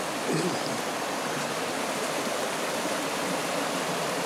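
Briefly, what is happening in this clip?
Steady rushing of a shallow mountain stream running over rocks in small cascades.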